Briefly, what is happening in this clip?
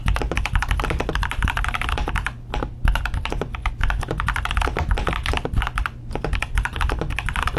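Fast continuous typing on a KBD67 Lite mechanical keyboard with linear Gateron Milky Yellow switches, lubed with 205g0 and filmed, which the owner finds lowers the pitch and mutes the switch a little. The keys clack in a dense run, pausing briefly a few times.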